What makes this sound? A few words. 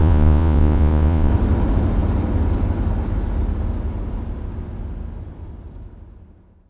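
ambient rumble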